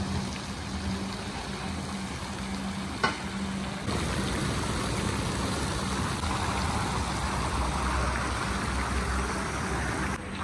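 Shredded yellow carrots sizzling in hot oil in a giant pilaf kazan, over a steady low hum, with a single sharp click about two and a half seconds in.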